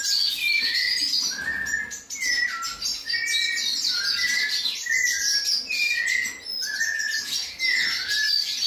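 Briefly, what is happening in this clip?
White-necked thrush (sabiá-coleira) singing continuously: a steady run of short whistled phrases with busy, higher twittering notes above them.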